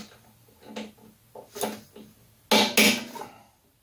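Ratchet wrench and spark plug socket working a lawn mower's spark plug back into the engine: a series of light metal clicks and knocks about once a second, the loudest two sharp clicks close together near three seconds in.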